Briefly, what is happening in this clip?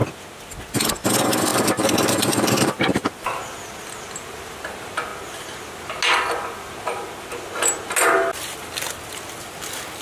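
Hand tools clinking and knocking on a steel machine frame as parts are bolted on.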